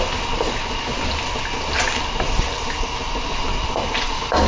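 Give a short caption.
Soy-sauce liquid bubbling in a wok as it comes to the boil, with irregular small pops and a spatula stirring through the chicken and potato pieces.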